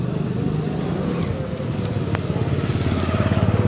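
A motorcycle engine running as it approaches, growing louder toward the end, with one sharp click a little over two seconds in.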